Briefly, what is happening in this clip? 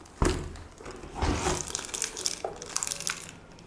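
Thin clear plastic bag holding helmet stickers crinkling and rustling as it is pulled out and handled.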